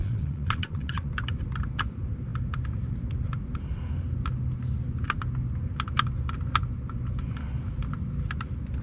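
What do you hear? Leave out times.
Irregular small clicks and ticks of a screwdriver backing out the screws that hold a car's power window switch in its plastic carrier, with the plastic parts clicking as they are handled, over a steady low hum.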